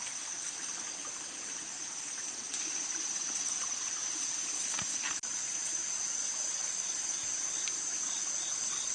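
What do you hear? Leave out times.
Forest ambience: water trickling over rocks in a stream, under a steady high-pitched insect drone, with a few faint knocks.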